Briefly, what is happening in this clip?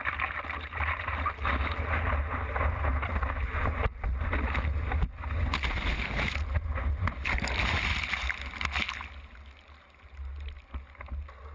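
Seawater splashing and rushing against a longboard as the surfer paddles with his arms, heard from a camera mounted on the board's nose, with a deep rumble of water and wind on the mount.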